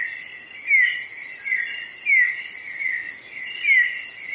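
Night forest sounds: a steady high-pitched drone of insects, with an unseen animal calling a short, falling chirp over and over, roughly every three-quarters of a second.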